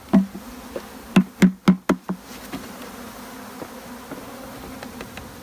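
Honey bees buzzing steadily around an open hive box, with a quick run of about five sharp knocks in the first two seconds or so.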